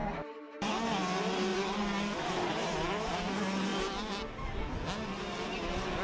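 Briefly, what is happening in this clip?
125cc motocross bike engines revving up and down, their pitch rising and falling constantly.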